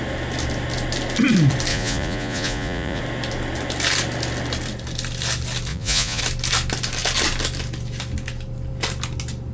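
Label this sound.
plastic wrap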